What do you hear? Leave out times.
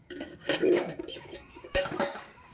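Metal pots and lids clanking and scraping against each other as they are washed by hand.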